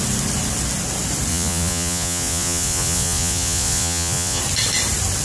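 Pancit bihon broth simmering in a wok, a steady bubbling hiss. A brief clatter near the end.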